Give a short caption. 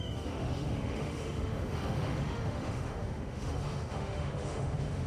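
CSX double-stack intermodal freight cars rolling slowly past, a steady rumble of steel wheels on rail. Thin high wheel squeals come and go.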